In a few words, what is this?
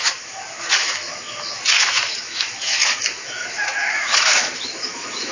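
bird chick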